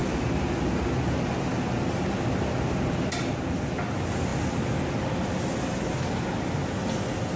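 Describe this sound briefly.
Automatic paint spraying machine running with its roller conveyor: a loud, steady mechanical rumble and hiss.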